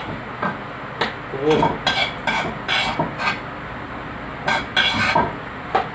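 A metal spoon scraping and clinking in a metal wok and against a plate as cooked food is scooped out and served, in irregular short clinks and scrapes.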